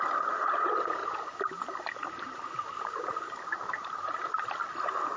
Shetland Islands, UK, Boddam, Dunrossness - Under the water, just off the rocky shoreline around Boddam, Dunrossness
This is the sound under the water near a field full of grazing sheep, in Shetland. The recording was made with one of Jez Riley French's hydrophones plugged into a FOSTEX FR-2LE. You can hear the activity of the tide, and some of the scraping noises as the same tide pushes the hydrophone against the rocks. I don't know if the nearby sheep are grown for wool or for meat, but their proximity to the sea was interesting to me, as on mainland Britain I have rarely seen sheep so near to the ocean.
1 August 2013